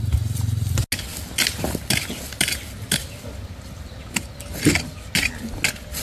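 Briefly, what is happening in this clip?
A low steady rumble.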